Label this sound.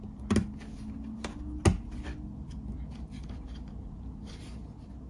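plastic mold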